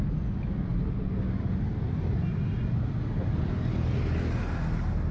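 City street traffic: a motorbike engine running close by over a steady low rumble of passing vehicles.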